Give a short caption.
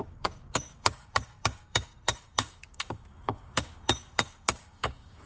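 Husqvarna hatchet chopping into a hickory handle blank, knocking out chunks of wood.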